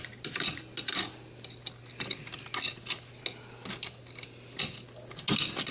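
Scattered faint clicks and light scrapes of hands working the power cord's strain relief fitting loose from the dishwasher's junction box, with a louder cluster of clicks near the end as the fitting is pulled free. A faint low hum runs underneath.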